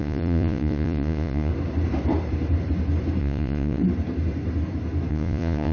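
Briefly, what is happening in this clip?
Train running along the track, heard from its rear end.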